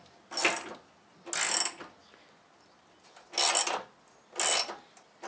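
Socket ratchet clicking in short bursts as it is swung back and forth, tightening bolts into a car's front crash bar; about six bursts, with a longer pause around the middle.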